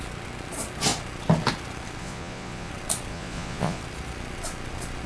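Card stock and paper strips being handled and laid down on a craft table: a few short, scattered taps and clicks over a steady low hum.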